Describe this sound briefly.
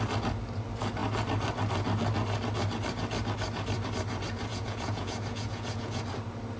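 A fine saw blade in a pin-vise handle sawing back and forth into a small white plastic whistle part, quick rasping strokes.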